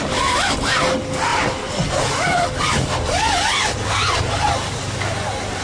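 A damp cloth rubbed back and forth over vinyl tent-trailer ceiling fabric in repeated strokes, with short squeaks that rise and fall. The fabric is being washed down to wipe off mildew remover.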